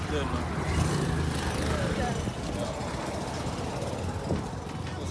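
Muffled voices of people talking as they walk, over a steady low rumble, picked up by a camera carried low and jostled in hand.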